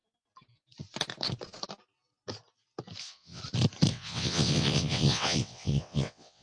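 Crackling, scraping rustle, in a burst about a second in, a longer stretch from about three to seven seconds, and a last short burst near the end.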